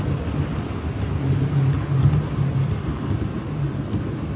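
Model railway train running along the layout's track: a steady rumble with light clicks scattered through it.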